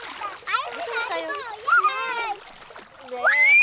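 Children shouting and squealing as they play and splash in shallow sea water, with one loud, high, rising squeal near the end.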